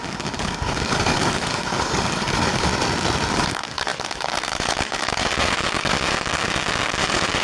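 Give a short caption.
World Class Fireworks Reaper ground fountain burning: a continuous hissing spray of sparks thick with fine crackling.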